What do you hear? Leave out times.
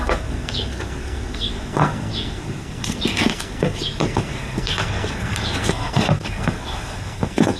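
Hands handling a laptop's cardboard box and its packed parts.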